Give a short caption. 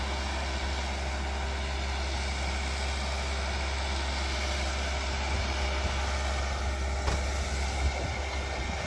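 Engine of a utility tree-trimming machine running steadily, a low, even drone.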